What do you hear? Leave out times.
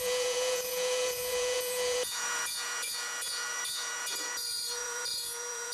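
Small handheld rotary tool with a grinding bit, running with a steady high whine as it grinds the painted metal top of an oil lantern around the handle joints.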